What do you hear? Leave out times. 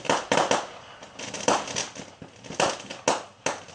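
Fireworks launching and bursting into gold crackling stars: rapid clusters of sharp pops and crackles.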